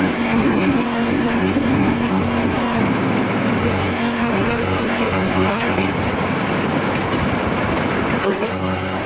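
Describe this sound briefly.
Steady, continuous running noise of a train on the move, heard from a vehicle travelling alongside it: Western Australian Pm-class steam locomotive Pm706 hauling its water tanker.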